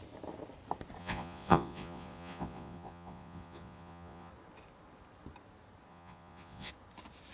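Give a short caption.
Knife chopping on a cutting board: a few single cuts.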